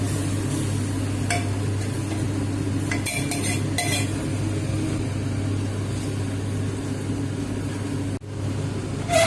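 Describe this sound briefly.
Drumstick leaves sizzling in hot oil in an aluminium pressure cooker while a spoon stirs and scrapes them, with scattered taps of the spoon on the metal pot.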